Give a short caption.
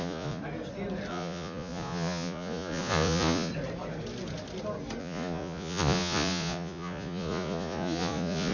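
Boxing-glove punches cracking on a trainer's pads.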